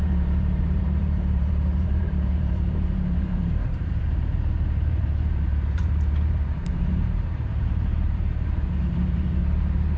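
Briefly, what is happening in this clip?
Cummins ISX diesel engine of a 2008 Kenworth W900L running steady and low, heard from inside the cab as the truck rolls slowly.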